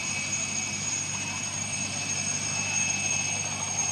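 Mil Mi-2 helicopter in low flight, its twin turboshaft engines and rotor running steadily. A high whine sits over the low drone of the rotor.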